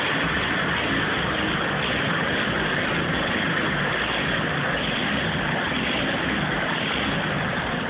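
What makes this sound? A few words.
Wankel engine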